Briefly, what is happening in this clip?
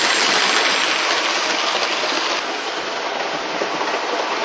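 Hornby OO-gauge live steam model locomotive running round the layout.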